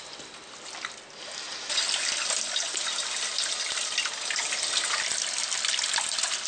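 Kitchen tap running into a stainless steel sink while hands are washed under the stream; the water comes on about one and a half seconds in, after a quieter start.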